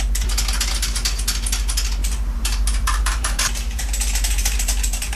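Fast typing on a Royal Kludge RK71 mechanical keyboard: a loud, dense clatter of key clicks, broken by two short pauses a little past the middle.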